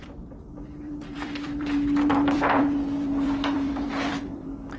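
Large sheet of flip-chart paper rustling as it is lifted and flipped over the top of the pad, starting about a second in and loudest about halfway through, over a faint steady hum.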